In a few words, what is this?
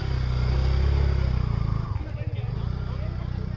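motorcycle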